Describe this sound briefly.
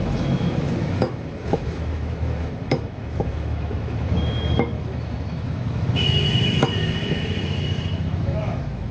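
Sharp, irregular knocks of a butcher's cleaver striking goat trotters on a wooden log chopping block, about seven strikes spread out, over a steady low rumble.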